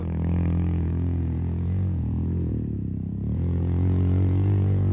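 Modified ATV's engine running loudly under throttle, its pitch sagging slightly and then picking up again around the middle.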